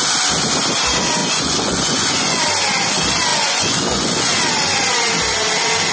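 Electric drill in a drill press running steadily under load as its bit bores into a wooden block, with a pulsing low rumble underneath.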